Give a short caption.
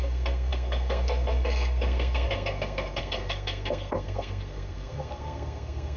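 Isuzu 6VD1 3.2 litre V6 engine running at idle after a timing-belt job.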